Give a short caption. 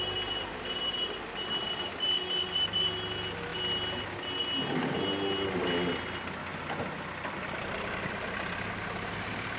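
JCB backhoe loader's diesel engine running steadily as the machine works.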